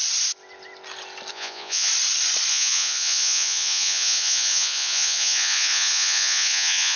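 Spray gun spraying a liquid coating under pressure: a short blast of hissing spray, then, about a second and a half later, a steady strong spray hiss that keeps going. The spray is coming out too strongly and needs adjusting.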